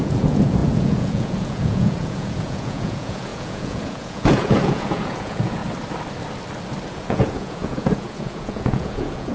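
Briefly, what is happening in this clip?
Heavy rain with thunder.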